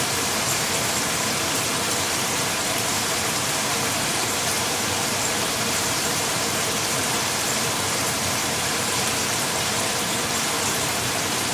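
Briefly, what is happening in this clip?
A steady, even hiss that holds one level throughout, with a few faint steady tones under it.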